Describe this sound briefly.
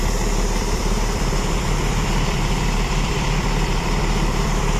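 Mercedes-Benz truck's diesel engine running steadily at slightly raised revs to drive the tipper's hydraulic pump, while the multi-stage telescopic cylinder extends and tips the dump body to unload gravel.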